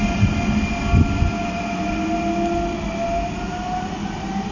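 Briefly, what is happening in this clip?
TER 2N NG double-deck electric multiple unit pulling away along the platform.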